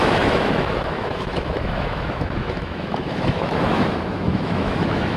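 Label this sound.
wind and surf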